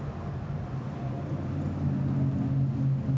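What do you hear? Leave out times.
Steady wind rumble on the microphone and rolling noise from a bicycle riding over pavement.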